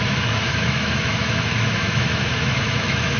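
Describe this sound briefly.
Tocino boiling in its marinade in a frying pan on a gas stove: a steady low rumble and hiss.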